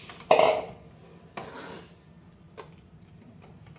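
A hand working rice flour in a steel bowl, making two short rubbing, scraping strokes against the metal. The first, about half a second in, is the louder. This is the mixing of rice flour and water into dough.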